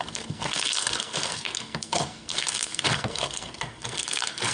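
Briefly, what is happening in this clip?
Hands kneading and pressing a thick cloud cream slime mixed with packing peanuts and jumbo foam beads. It gives a dense, irregular run of small crackles and pops.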